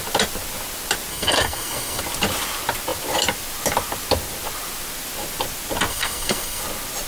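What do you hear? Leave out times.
Weems & Plath brass yacht lamp clicking and clinking against its brass gimbal bracket as it is worked into the mount.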